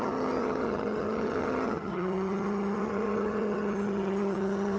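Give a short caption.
Drift car engine running at high revs, heard from inside the open cockpit.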